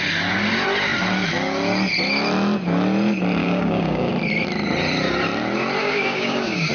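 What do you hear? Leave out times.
A rear-wheel-drive coupe doing donuts.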